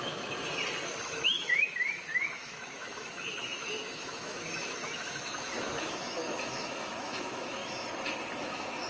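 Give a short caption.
Short bird-like chirps, some in quick clusters of two or three, over a steady background of hall murmur and hum.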